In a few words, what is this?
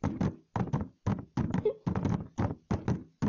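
knocking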